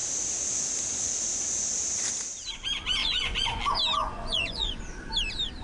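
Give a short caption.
A faint hiss.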